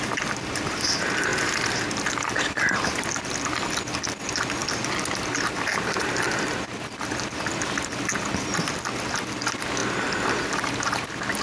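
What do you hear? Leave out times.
Mother dog licking her newborn puppy: faint wet licking and smacking clicks, with a few short, soft squeaks.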